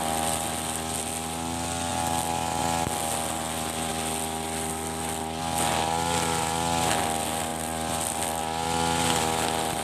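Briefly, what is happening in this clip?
Backpack brush cutter's small petrol engine running at high speed while its string-trimmer head cuts grass. The engine note wavers a little as the throttle and load change.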